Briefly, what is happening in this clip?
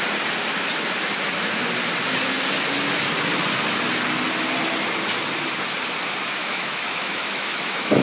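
A steady hiss of background noise with faint, indistinct voices talking in the room.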